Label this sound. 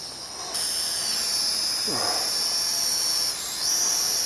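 drone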